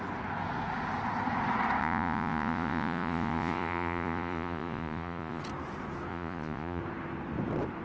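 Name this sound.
traffic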